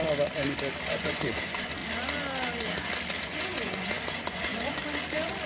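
Old treadle sewing machine converted for al aire embroidery, running fast: a rapid, steady clatter of needle strokes as the hooped fabric is guided under the needle.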